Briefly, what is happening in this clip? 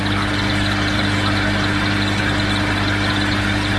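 Steady electrical hum of aquarium equipment, a few low tones held level, over a light even hiss of moving water.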